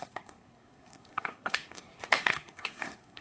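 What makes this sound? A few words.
food pouch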